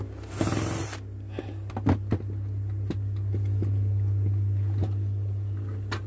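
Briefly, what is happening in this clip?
Cordless drill/driver spinning in short bursts to back out the screws of a plastic drill housing.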